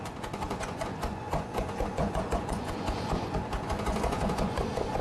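Chef's knife rapidly mincing fresh coriander on a plastic cutting board: a quick, steady run of knife taps on the board, chopping the herbs very fine.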